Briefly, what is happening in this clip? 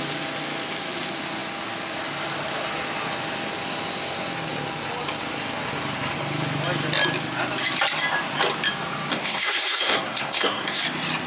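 Food frying in a pan with a steady sizzle.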